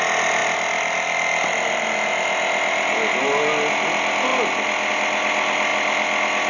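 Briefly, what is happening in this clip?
A 12-volt air compressor running steadily, supplying air to a pneumatic cylinder that is slowly closing a chicken-coop door.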